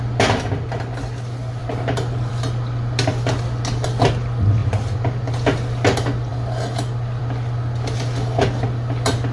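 A utensil stirring and scraping in a stainless steel saucepan, with irregular clinks and knocks against the metal, the loudest about half a second in. A steady low hum runs underneath.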